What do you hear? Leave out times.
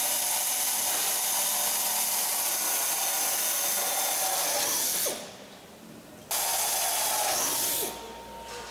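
Handheld air drill running as it drills into the edge of a riveted aircraft panel.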